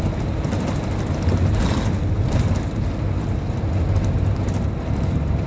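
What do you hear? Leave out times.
Steady low rumble of a moving road vehicle heard from inside its cabin: engine drone and road noise running evenly at cruising speed.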